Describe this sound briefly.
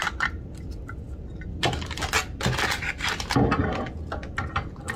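Scattered clicks, knocks and rustles as a ceramic mug and small packaged treats are handled and set on a wooden tiered tray.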